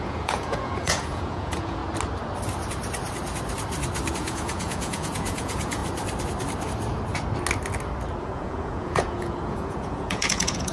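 Light clicks of metal measuring spoons against small glass spice jars as pepper and salt are spooned in, with a few seconds of fine, rapid ticking in the middle and a cluster of small clicks near the end.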